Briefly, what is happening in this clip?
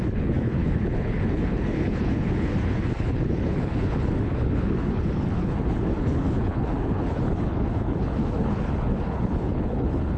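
Wind buffeting the microphone over a steady low rumble, unbroken throughout.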